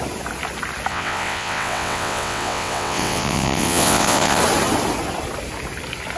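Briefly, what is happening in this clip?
Small Baltic Sea waves breaking and washing up over a pebble shore.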